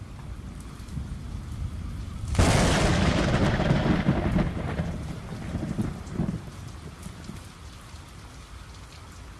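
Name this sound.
thunderstorm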